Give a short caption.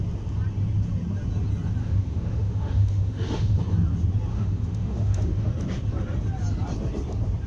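Inside a Shatabdi Express coach running at speed: a steady low rumble from the wheels and carriage, with bursts of sharp clicks and rattles at times, typical of the wheels crossing rail joints and points while running through a station.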